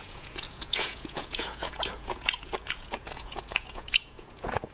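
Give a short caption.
A person biting and chewing braised octopus close to the microphone, with many short clicks and mouth smacks throughout and a few louder bites.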